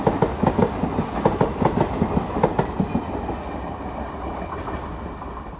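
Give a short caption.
Indian Railways passenger coaches running past close by, their wheels clattering in a quick, steady clickety-clack.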